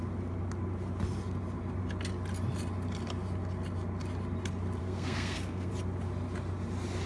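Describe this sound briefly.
TIG welding arc running steadily: an even electrical hum with hiss from the welder.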